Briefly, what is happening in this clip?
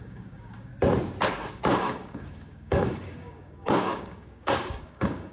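Gunshots at a shooting range: about nine sharp reports at uneven intervals, from a pistol fired close by and from other shooters' guns down the firing line.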